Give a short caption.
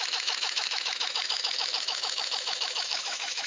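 A Cox .049 model engine converted to run on compressed air, spinning fast on air from a small Bon-Aire compressor with a rapid, even mechanical chatter.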